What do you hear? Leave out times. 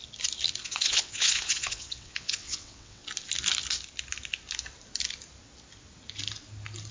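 Slime being squeezed and worked by hand, giving clusters of sharp crackling clicks and pops, with quieter pauses between the bursts.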